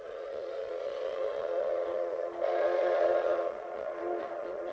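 Steam locomotive whistle of narrow gauge Denver & Rio Grande No. 425, one long blast sounding a chord of several steady tones. It swells louder about two and a half seconds in and eases off near the end.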